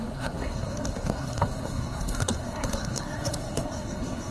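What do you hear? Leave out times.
Fish being filleted by hand on a plastic cutting board: the knife scrapes and taps against the board in scattered sharp clicks, over a steady low engine-like hum.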